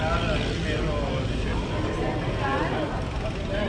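Street ambience: voices of passers-by talking over a steady low rumble.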